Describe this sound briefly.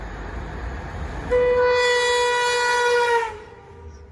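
Enterprise passenger train's horn and passing rumble.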